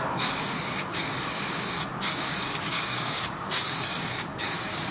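Aerosol spray-paint can spraying in a steady hiss, broken by brief stops about once a second as the paint goes on in passes.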